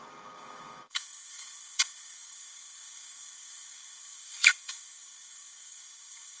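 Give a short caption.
A few short, sharp clicks, likely from a computer mouse, spread over near-silence.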